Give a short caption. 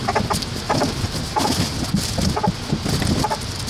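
Plastic packaging rustling and crinkling as juicer parts are lifted out of a cardboard box, with short clucking calls repeated in the background.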